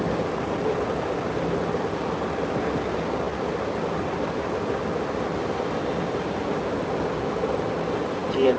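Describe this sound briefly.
Steady hiss-like background noise in a live broadcast's audio, heard through a laptop speaker.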